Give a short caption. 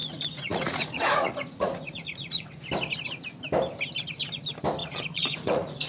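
Month-old kampung × Bangkok crossbred chicks peeping and clucking, a rapid run of short high calls with clucks between them.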